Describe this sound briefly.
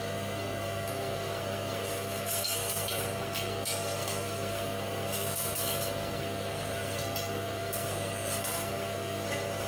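Ginger cat eating from a bowl: several short clusters of clicks and clinks, over a steady low hum.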